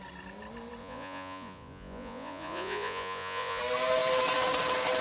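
Sport motorcycle engine easing to low revs, then climbing from about one and a half seconds in and held at high revs as the rear tyre spins in a smoking burnout, with tyre squeal and hiss growing louder over the engine.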